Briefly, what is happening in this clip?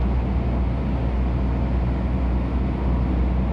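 MTR Tung Chung line A-train electric multiple unit running along the line, heard from inside the carriage: a steady low rumble with constant wheel and track noise.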